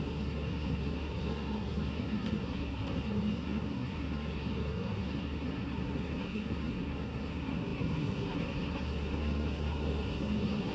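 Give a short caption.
Diesel engine of a Hyundai 215LC crawler excavator running steadily under load as it digs, swings and loads soil into a dump truck.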